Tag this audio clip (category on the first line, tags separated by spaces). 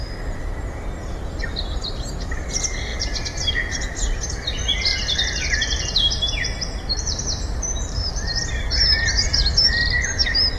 Soundscapes > Nature
alice-holt-forest nature phenological-recording raspberry-pi